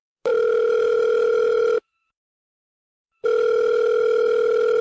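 Telephone ringback tone of an outgoing call ringing out: two long, steady beeps, each about a second and a half, with a pause of about the same length between them.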